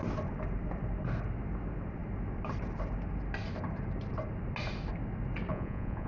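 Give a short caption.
Wooden spoon stirring chicken and vegetables in cream in a pot, knocking and scraping against the pot in irregular clicks, over a steady low hum.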